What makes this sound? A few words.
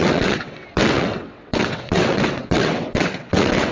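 fireworks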